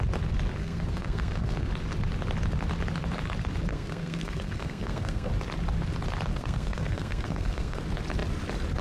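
Rain falling, with many separate drops ticking close by over a steady hiss and a low rumble.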